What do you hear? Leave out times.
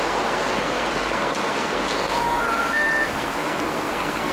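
Nokia slider mobile phone keypad tones: about ten quick beeps as a number is dialed, over a steady background hiss.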